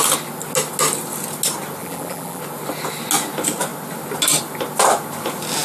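Cutlery clinking against a dish during eating: about six short, sharp clicks at irregular intervals, the last two the loudest.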